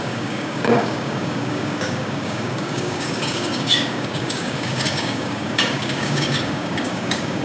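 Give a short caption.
Butane blowtorch hissing while metal tongs clack and scrape against a stainless steel tray, tossing chopped beef, with meat sizzling under the flame.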